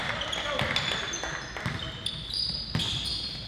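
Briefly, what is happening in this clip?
Basketball dribbled on a hardwood gym floor, with repeated sharp bounces echoing in the large hall. Sneakers squeak now and then, and players' voices call out indistinctly.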